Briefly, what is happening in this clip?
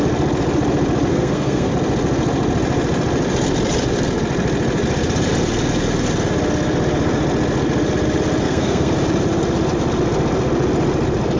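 Go-kart engine running on the track, its pitch rising and falling as the throttle is opened and lifted off through the corners.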